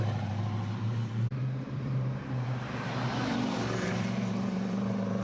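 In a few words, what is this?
car engine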